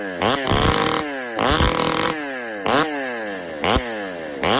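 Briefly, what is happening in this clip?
Gas chainsaw cutting a log, its chain filed sharper on one side, which the sawyer expects to make the cut walk off to that side.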